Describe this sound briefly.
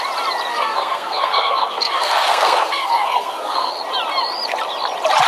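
A flock of birds calling continuously, many short overlapping calls.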